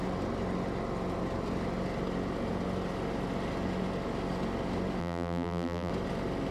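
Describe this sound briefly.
TroyBilt riding lawn mower engine running steadily at a constant speed as the mower drives across grass.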